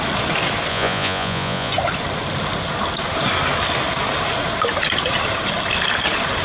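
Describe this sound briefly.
Thin trickle and dribble of water as creek water is run through a HydraPak filter into a bottle.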